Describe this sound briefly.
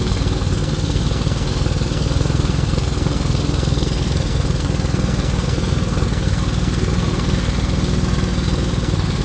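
Jackhammer hammering loud and continuous.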